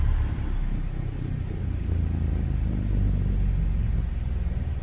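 A steady, deep rumbling drone with no speech, the dark ambient sound bed of a stop-motion horror fight video playing back.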